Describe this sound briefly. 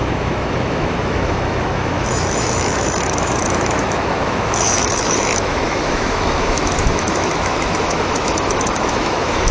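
Spinning reel cranked through retrieves.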